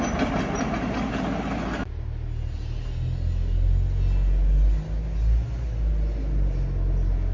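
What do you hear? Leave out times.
Dump truck's diesel engine running steadily as its bed is raised and the load of dirt and rock slides off.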